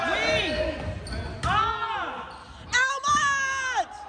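Sneakers squeaking on a hardwood gym floor, several drawn-out squeaks that rise and fall in pitch, with a couple of sharp hits from a volleyball being played, echoing in a large gym.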